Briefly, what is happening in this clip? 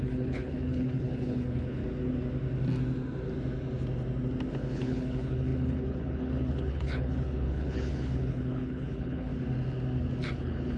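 A steady low mechanical hum with a few sharp clicks scattered through it.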